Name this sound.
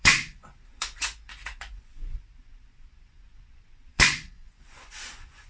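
air rifle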